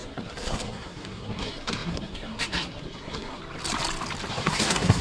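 Water splashing and sloshing at the surface, busiest and loudest about four to five seconds in.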